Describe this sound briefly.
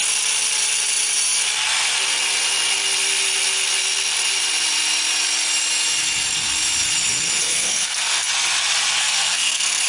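Angle grinder grinding the metal mounting bracket off a small pull-type solenoid: a loud, steady grinding for about the first two-thirds.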